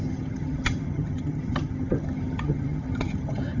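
A few short, sharp clicks of metal pliers against an aluminium e-bike controller casing as a part is worked into its channel, over a steady low hum.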